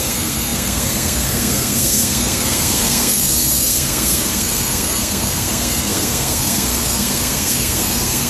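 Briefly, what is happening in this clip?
A SATA 5000 RP HVLP spray gun with a 1.4 tip is spraying Global 8085 sealer at about 27 PSI, giving a steady hiss of compressed air and atomised paint.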